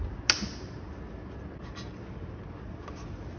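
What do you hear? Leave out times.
Hands fitting a wiring harness and its connectors in a car's engine bay: a low bump.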